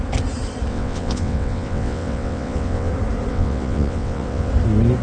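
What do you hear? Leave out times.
A large honeybee colony, exposed in a wall cavity, buzzing steadily: the massed hum of many bees.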